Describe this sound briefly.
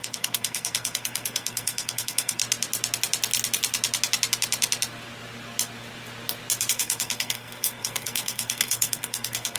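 A round stone scraped along the edge of a small Flint Ridge flint biface, abrading the edge: long runs of rapid scratchy clicks, with single sharper ticks between the runs.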